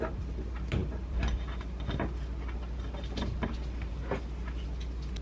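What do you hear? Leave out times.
A metal fork and spoon clink and scrape against a ceramic bowl as thick Greek yogurt and sweet red bean paste are stirred together.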